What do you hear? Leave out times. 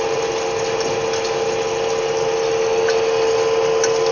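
Heavy metal lathe turning a bar of 1045 steel: the geared headstock runs with a steady whine under a dense hiss from the cut, with scattered ticks of chips.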